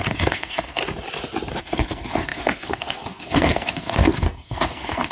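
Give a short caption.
Cardboard retail box being opened and handled, with rustling, scraping and crinkling of packaging as compression shorts and a protective cup are pulled out.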